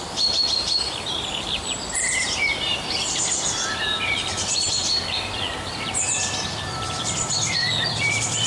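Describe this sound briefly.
Several songbirds singing at once, with overlapping chirping phrases throughout.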